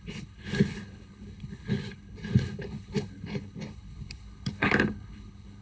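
A screwdriver turns a loose screw out of a small steel Starrett No. 657 magnetic dial-gauge stand, making a run of short scrapes and clicks about twice a second. Just after four and a half seconds in there is one louder clatter as the screwdriver is put down on the wooden bench.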